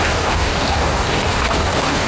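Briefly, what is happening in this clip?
Gentle running water: a steady trickling hiss with many small splashes and drips scattered through it.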